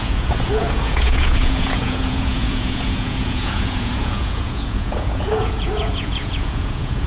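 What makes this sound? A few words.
bird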